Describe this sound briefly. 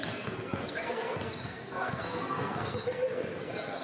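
A basketball game in an echoing gym: the ball bouncing on the hardwood court, short high sneaker squeaks on the floor, and players' voices and shouts.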